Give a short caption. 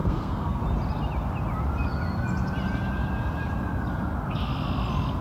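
Outdoor park ambience.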